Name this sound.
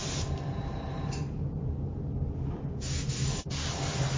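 airbrush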